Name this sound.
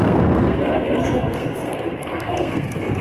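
jet aircraft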